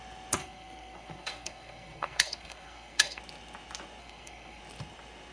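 A few sharp plastic clicks and knocks spread over several seconds: a red and black DC power lead's connector being handled and plugged into the back of a Yaesu HF/50 MHz transceiver.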